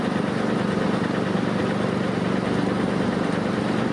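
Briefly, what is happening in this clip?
Heavy diesel engine idling steadily: an even low hum that holds the same speed and level throughout.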